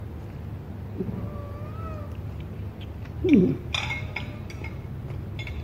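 A single short animal call falling in pitch, about three seconds in, followed at once by a few light clinks. Otherwise faint background.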